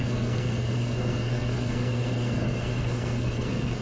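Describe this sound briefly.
Steady hum of a desktop computer's cooling fans.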